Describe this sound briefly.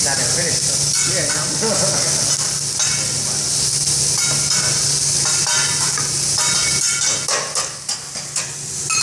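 Meat, shrimp and vegetables sizzling on a teppanyaki flat-top griddle, with metal spatulas clicking and scraping on the steel.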